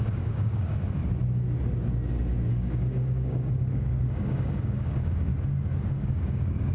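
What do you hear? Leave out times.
Car engines and exhausts running at low revs as cars roll slowly past, a steady deep rumble inside an underground parking garage.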